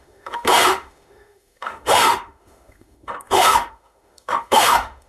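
A saw file stroked by hand across the steel teeth of a crosscut hand saw, sharpening the teeth at a set fleam and rake. About five separate file strokes, a little over a second apart.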